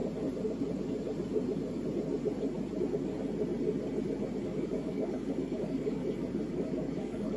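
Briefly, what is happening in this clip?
Steady low hum and rush of fish-room aquarium equipment: air pumps driving the tanks' sponge filters, along with water filtration. It stays level with no breaks.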